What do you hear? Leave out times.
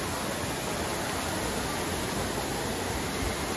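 Steady rush of running and splashing water in an indoor waterpark hall, an even noise that keeps on without a break.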